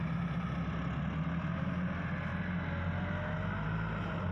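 Massey Ferguson 375 tractor's diesel engine running steadily and working hard while the front loader bucket pushes into sand.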